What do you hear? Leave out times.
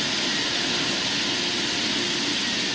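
A steady, even hiss of outdoor background noise, with no separate sounds standing out.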